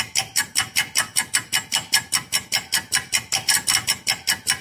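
Clock ticking fast and evenly, about five ticks a second, laid in as a waiting effect: time dragging while the men wait.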